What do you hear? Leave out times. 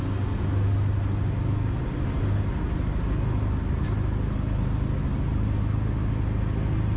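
Work locomotive running along the rails, a steady low engine hum with running noise, and a few faint ticks.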